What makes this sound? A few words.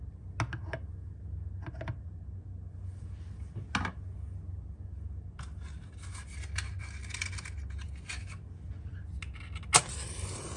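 match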